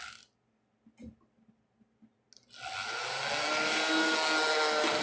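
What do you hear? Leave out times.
Small handheld rotary tool with a fine drill bit drilling holes in a 1.2 mm sheet of old-coin metal, its whine rising and falling in pitch as the bit loads and unloads.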